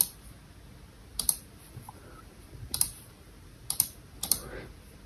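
About five short, sharp computer clicks, spread unevenly a second or so apart, against near silence.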